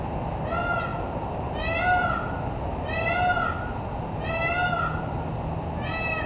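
Peacock calling: five short calls, each rising and then falling in pitch, a little more than a second apart.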